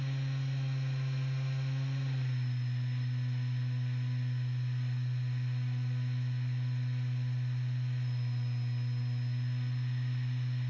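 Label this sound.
RC plane motor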